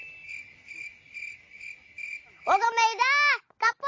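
Cricket chirping in a steady pulse, about three chirps a second; about three-quarters of the way in, a loud high voice cries out with sweeping pitch.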